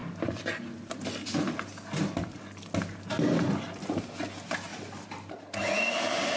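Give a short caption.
Kenwood electric hand mixer beating thick cake batter, its motor humming while the beaters clatter and knock irregularly against the bowl.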